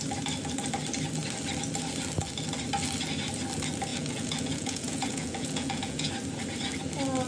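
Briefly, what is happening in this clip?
Minced garlic sizzling in hot oil in a nonstick frying pan, stirred with wooden chopsticks that tick and scrape against the pan many times. The garlic is frying until it turns brown.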